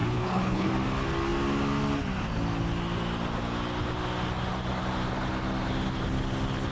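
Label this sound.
motorcycle engine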